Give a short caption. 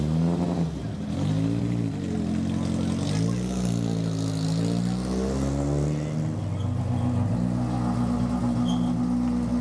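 Rally car engines running as the cars pull slowly past one after another.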